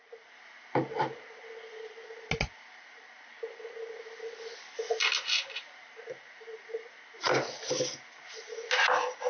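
Light clicks, taps and knocks of a glass candle jar being handled on a desk as its wooden lid is lifted off and set down, with the sharpest knocks in the second half over a faint steady hum.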